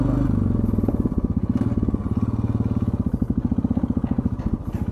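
Royal Enfield Classic 350's single-cylinder engine running as the bike rides slowly along, its exhaust beating in an even, rapid pulse that grows a little louder about half a second in.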